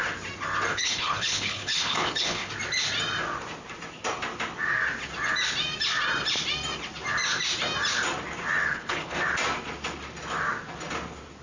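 A small metal padlock clicking and rattling against the wire bars of a cage door as a parrot works at it with its beak, in quick irregular bursts.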